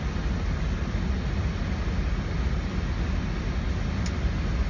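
Steady cockpit noise of an Airbus A321neo in flight, a low rumble of airflow and engines. A short high click comes about four seconds in.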